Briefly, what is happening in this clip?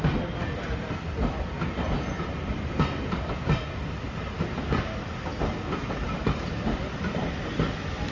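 Heritage passenger train's vintage coaches rolling past, a steady rumble of wheels on rail with a continual run of clicks and clacks as the wheels cross rail joints.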